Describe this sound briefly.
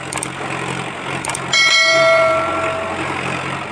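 Steady engine hum like a tractor idling, even and unchanging throughout.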